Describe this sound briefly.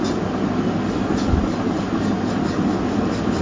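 A silicone spatula stirring and scraping thick masala and beef liver pieces around an aluminium pan, over a steady frying hiss with many faint, quick crackles.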